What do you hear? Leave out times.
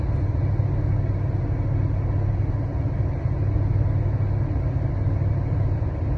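Steady low hum of a car's running engine, heard from inside the cabin.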